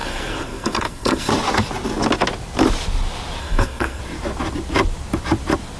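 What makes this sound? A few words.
car console button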